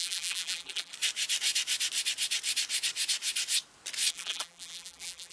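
Hand sanding of spackling filler on a doll's head: quick, even rasping strokes for about four seconds, then a few slower, scattered strokes that stop about four and a half seconds in.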